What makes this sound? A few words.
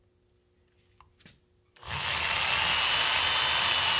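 drill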